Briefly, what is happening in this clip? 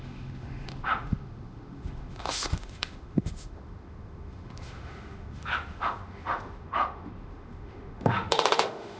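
Wooden mallet striking a wood chisel to cut wood away from a timber sill.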